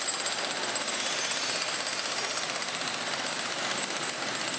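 Pneumatic jackhammer at roadworks, hammering steadily in a very rapid, even rhythm without a break.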